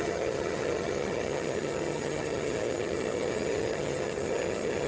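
Handheld gas torch on a butane canister running with its flame lit: a loud, steady hiss.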